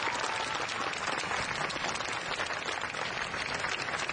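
Crowd applauding, many hands clapping at once in a dense, steady patter.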